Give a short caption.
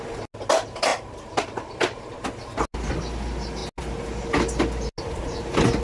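Hard plastic food containers clacking and knocking as they are handled and set down, in a string of sharp separate clicks.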